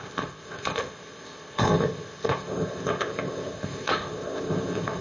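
Socket wrench clicking on the top cap of a diesel injector clamped in a steel vise, with a loud metallic knock about one and a half seconds in, then scattered lighter clicks of metal on metal as the cap is worked loose.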